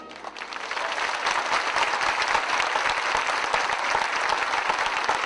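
Audience applauding, building up over the first second and then going on steadily.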